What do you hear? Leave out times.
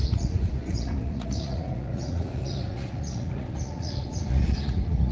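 Small birds chirping over and over in the background.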